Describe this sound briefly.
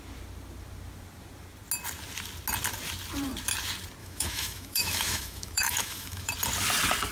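A spoon clinking and scraping against a glass bowl as cut strawberries are stirred with sugar and lemon juice.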